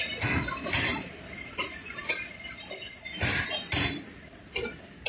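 Passenger coach wheels clattering over rail joints as a train runs close by: sharp clacks in pairs about half a second apart, the loudest about half a second to a second in and again at three and a half to four seconds, then lighter clicks that grow fainter toward the end.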